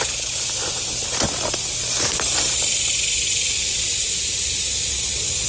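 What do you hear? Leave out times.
Steady high hiss of an insect chorus, with scattered clicks and rustles of handling and steps in tall grass.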